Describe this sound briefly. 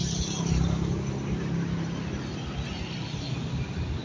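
Road traffic going by: a steady low engine hum.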